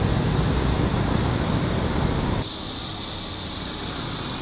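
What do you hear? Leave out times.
Street ambience: a steady low rumble of passing traffic.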